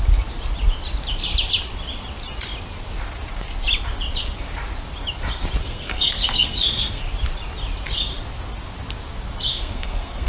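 American goldfinches giving short, high chirps in scattered clusters at a seed feeder, over a steady low rumble.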